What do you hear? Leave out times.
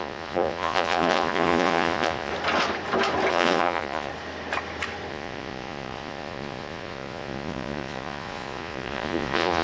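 A Komatsu mini excavator's engine runs steadily while its bucket tips loads of broken stone and masonry rubble into a truck bed, giving several bursts of clattering rock over the engine hum.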